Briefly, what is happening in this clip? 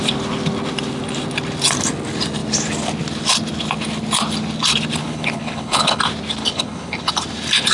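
Oily pleated paper element of an aircraft oil filter crackling and crunching as it is worked out of its cut-open metal canister, in irregular sharp clicks and scrapes over a faint steady hum.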